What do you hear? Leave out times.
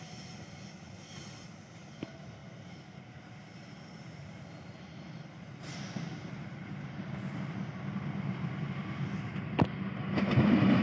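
KAI CC 206 diesel-electric locomotive approaching with a passenger train.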